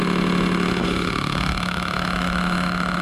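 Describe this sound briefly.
Steady mechanical hum and whir inside a running 2010 Honda Pilot, with a faulty HVAC door actuator behind the dash making the interior noise.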